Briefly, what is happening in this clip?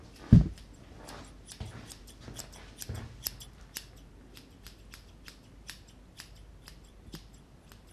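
Hair-cutting scissors snipping close to the microphone, in an irregular run of many short, crisp snips, trimming the hair shorter and even at the back.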